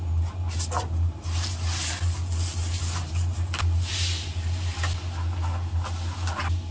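Weeds being pulled from between wooden deck boards: short rustles and scrapes that come and go, over a steady low hum of unknown source.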